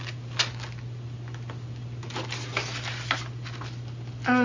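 Sketchbook paper being handled and pages turned: scattered short rustles and light taps. Near the end a single hummed note, held steady for about a second, is the loudest sound.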